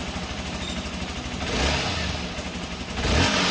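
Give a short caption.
Hero Xpulse 200 4V's single-cylinder 200 cc engine heard at the exhaust, idling steadily.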